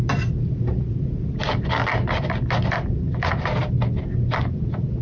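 Paintbrush bristles scrubbing in the wells of a plastic watercolour palette, working up paint: a run of short scraping strokes, loudest about one and a half seconds in.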